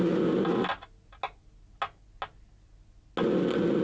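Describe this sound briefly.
Glitching output of a circuit-bent BOSS DD-6 delay pedal, driven through small loudspeaker drivers resting on a snare drum head and a cymbal, changing abruptly as a wire is touched to points on its exposed circuit board.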